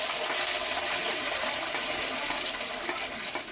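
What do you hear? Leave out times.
Chopped onions sizzling as they drop into hot wood-pressed sesame oil in a clay pot, the hiss slowly dying down as they cool the oil, with a few light clicks of a wooden spatula pushing them off a plate.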